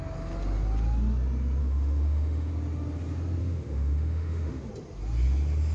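Wind buffeting the microphone: a heavy, gusty low rumble that swells and drops, dipping briefly about three and a half seconds in and again just after five.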